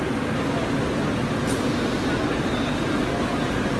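Enclosed CNC top and face grinder running, a steady machine noise with a dense low rumble, over the background hubbub of a busy exhibition hall. A brief faint click comes about one and a half seconds in.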